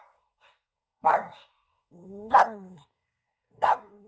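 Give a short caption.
A dog barking.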